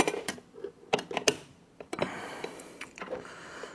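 Metal parts of a drum brake shoe assembly clicking and clinking as the springs and self-adjuster are handled and fitted, with a run of sharp clicks in the first second and a half and then a softer scraping rub.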